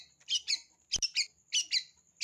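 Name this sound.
shrike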